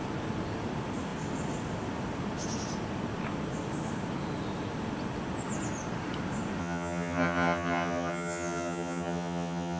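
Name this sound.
rooster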